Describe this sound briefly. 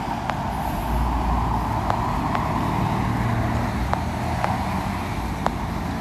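Street traffic noise: road vehicles running and passing.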